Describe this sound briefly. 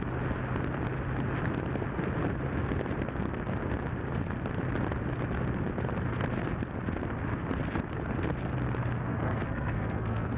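Yamaha TDM motorcycle's parallel-twin engine running at a steady cruise, its low drone shifting only slightly in pitch, under a heavy rush of wind noise on the bike-mounted camera's microphone.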